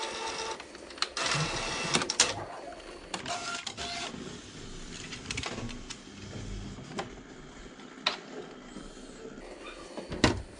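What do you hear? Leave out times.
Epson L805 inkjet printer going through its power-on start-up cycle: scattered clicks.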